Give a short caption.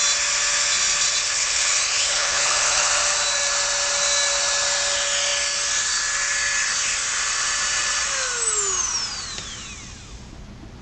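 Handheld rotary engraving tool scribing a serial number into a chip carrier.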